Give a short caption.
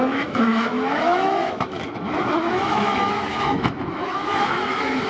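Drift car engine at full throttle, its pitch rising and falling over and over as the driver works the revs through the slide, over the hiss and squeal of tyres spinning sideways on asphalt.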